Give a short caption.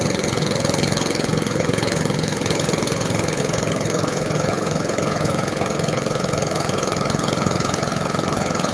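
Boat engine running steadily as it drives a wooden barge across the water.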